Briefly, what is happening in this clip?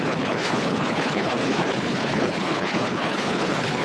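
Steady, loud wind blowing across the microphone, mixed with the wash of a choppy, wind-driven sea.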